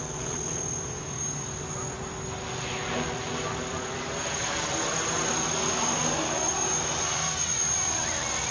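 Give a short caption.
Align T-REX 500 EP electric RC helicopter flying 3D manoeuvres: its rotor and electric motor run with a steady high whine, while the rotor tone rises and falls in pitch as it swoops and turns.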